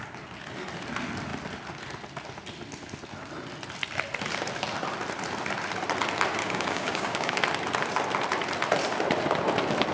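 A group of men making a rapid, dense patter of hand taps and slaps as a body warm-up, building up about three and a half seconds in and dying away near the end.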